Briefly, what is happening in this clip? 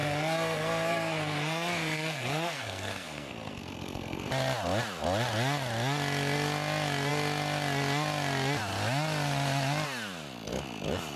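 Gasoline chainsaw ripping lengthwise along a log to mill it into beams, freehand.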